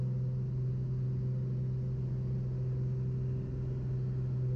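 Piper light aircraft's piston engine and propeller running steadily at climb power, a constant low drone heard from inside the cockpit.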